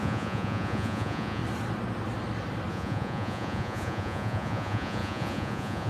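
Steady outdoor background noise: an even hiss with a constant low hum underneath and no distinct events.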